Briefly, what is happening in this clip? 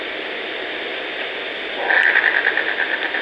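An unidentified backyard creature calling again and again.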